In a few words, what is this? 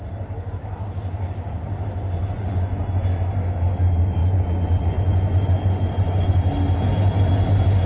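diesel train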